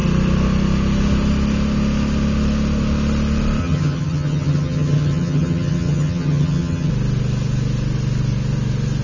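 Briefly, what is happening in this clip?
Motorcycle engine running under way, heard from the rider's seat.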